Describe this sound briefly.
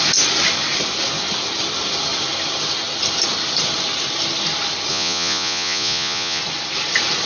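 Water spraying from a hand-held bathing sprayer onto a standard poodle's wet coat and splashing into the grooming tub as conditioner is rinsed out. The hiss swells and fades unevenly as the spray moves over the dog.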